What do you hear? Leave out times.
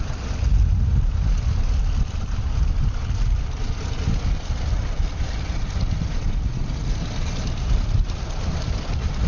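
Vought F4U Corsair's Pratt & Whitney R-2800 radial engine running at taxi power.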